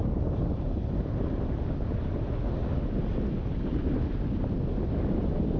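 Wind buffeting the microphone of a camera carried on a snowboard run: a loud, steady, low rush.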